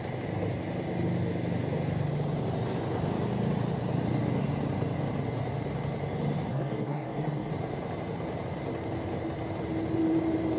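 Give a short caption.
Steady running noise of a spray-painting rig: a motor hum under the hiss of compressed air through a gravity-feed paint spray gun, with no break.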